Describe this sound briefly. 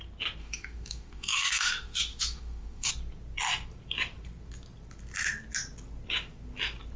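Close-miked eating of something crunchy.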